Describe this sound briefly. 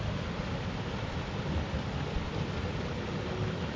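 Rushing water by a garden pond.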